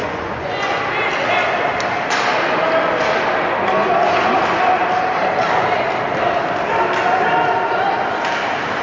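Ice hockey game heard from the stands: crowd voices and shouts over a steady din in the rink, with a few sharp knocks of stick and puck, the loudest a little under two and a half seconds in.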